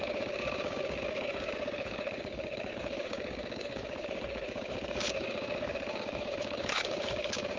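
Dirt bike's single-cylinder engine running steadily at low throttle while riding a bush trail, with a few sharp clacks about halfway through.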